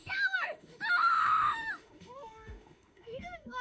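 Pool water splashing loudly for just under a second, about a second in, between high-pitched children's voices.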